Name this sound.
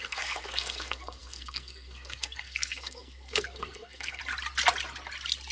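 water splashing, rooster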